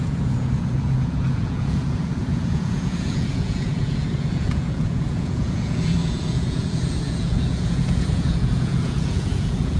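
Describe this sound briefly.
Ford 6.0-litre Power Stroke turbo diesel V8 with an aftermarket exhaust running steadily under way, heard from inside the pickup's cab.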